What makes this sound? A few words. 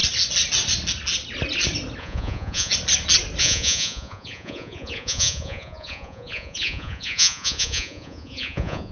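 budgerigar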